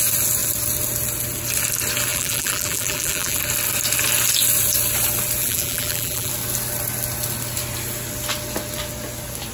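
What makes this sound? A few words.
frying oil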